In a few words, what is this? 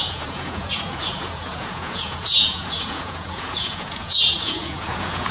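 songbird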